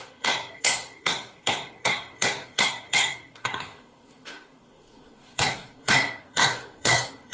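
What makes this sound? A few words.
hammer and anvil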